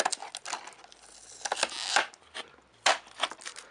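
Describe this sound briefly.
Toy packaging being opened by hand.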